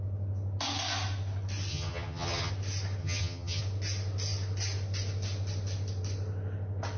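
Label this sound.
ratchet wrench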